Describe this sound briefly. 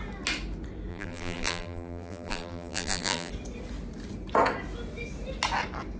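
A metal spoon tapping and scraping against a pan while spreading tomato sauce over meatballs and potatoes: scattered light clicks.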